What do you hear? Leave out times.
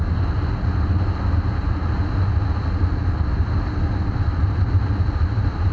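Motorcycle cruising at steady speed: constant wind rush over a bike-mounted microphone with the engine's drone underneath.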